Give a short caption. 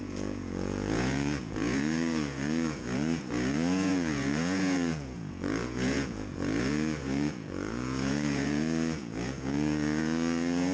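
Snowbike's dirt-bike engine revving up and down again and again as the rider works the throttle.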